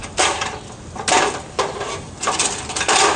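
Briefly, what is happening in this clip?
Someone climbing down an extension ladder, with irregular knocks and clatter of feet and hands on the rungs.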